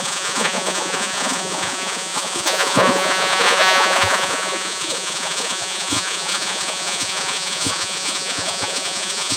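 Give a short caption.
Polar bear splashing into and swimming in a pool.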